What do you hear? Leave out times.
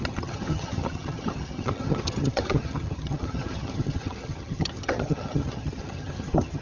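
Electric mountain bike riding over forest singletrack: wind rushing over the microphone and tyres rolling on dirt and dead leaves, with frequent sharp clicks and rattles from the bike over roots and bumps.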